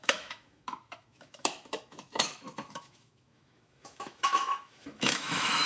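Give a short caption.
A screwdriver prying a plastic wheel cover off a golf-cart wheel.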